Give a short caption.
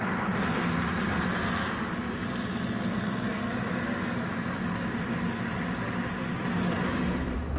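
Street traffic.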